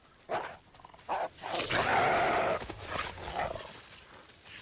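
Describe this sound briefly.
Gray wolves vocalizing at a bison calf carcass, in several separate bursts.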